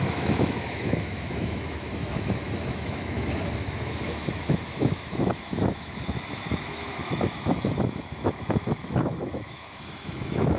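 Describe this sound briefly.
PESA Link SA139 diesel multiple unit pulling slowly into the platform: engine running and wheels rolling on the rails.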